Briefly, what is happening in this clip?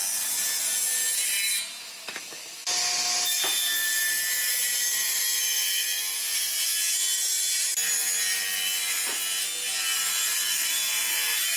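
Table saw ripping weathered reclaimed boat-wood planks: a steady blade-and-motor whine under the hiss of the cut.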